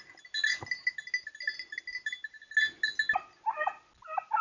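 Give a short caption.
Bells on hunting dogs' collars (a beagle and a segugio) jingling in a steady, pulsing ring as the dogs move about.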